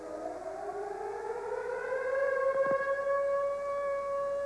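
Outdoor civil-defense warning siren sounding a tornado warning, the signal to take cover. It winds up, rising in pitch for about two and a half seconds, then holds a steady wail.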